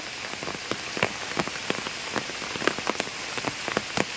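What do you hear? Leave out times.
Steady rain falling on a pond, with many sharp, irregular raindrop taps close by.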